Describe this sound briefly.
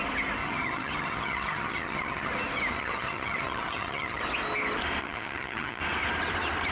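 Many small birds chirping and calling, short scattered chirps over a steady low background hum.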